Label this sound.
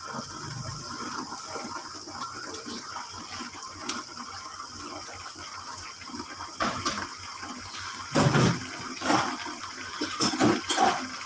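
cooking wok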